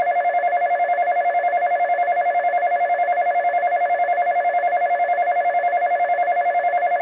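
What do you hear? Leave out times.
Nishitetsu station platform passing bell, an electric bell warning that a train will pass through without stopping, ringing rapidly and without a break.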